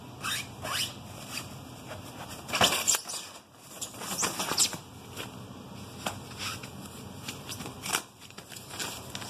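A kitten scrabbling and pawing at the fabric of a play tent: scattered rustles and claw scratches on the cloth, in short irregular bursts, the loudest around two and a half and four and a half seconds in.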